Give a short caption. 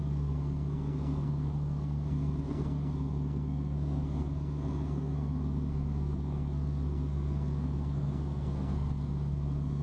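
Light aircraft's piston engine droning steadily in cruise, heard from inside the cockpit under the canopy, with a constant low hum and the rush of air.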